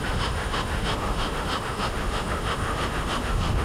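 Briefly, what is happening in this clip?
Bee smoker's bellows being pumped.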